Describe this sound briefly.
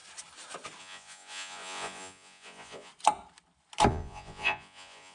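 Hand tools working on the bolts of a van's anti-roll bar bush clamp in an awkward spot: scattered metallic clicks, knocks and scrapes of a spanner on the bolts and the bar.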